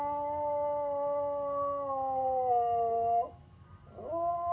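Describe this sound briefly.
Siberian husky howling in a series of long drawn-out howls, some falling or dipping and rising in pitch.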